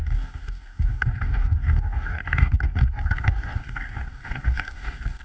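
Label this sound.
wind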